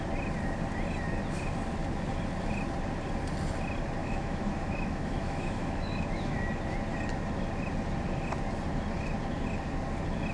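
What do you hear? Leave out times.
Bush ambience.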